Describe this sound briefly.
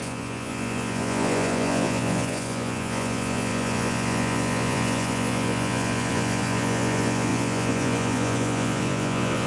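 Engine of a MARKO walk-behind tiller running steadily under load, driving its belt-driven snow-blower attachment as it throws snow. A few short bursts of noise rise over the steady engine note.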